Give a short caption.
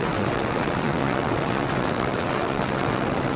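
Heavy rain mixed with hail pouring down on a street and pavement: a loud, steady, dense hiss.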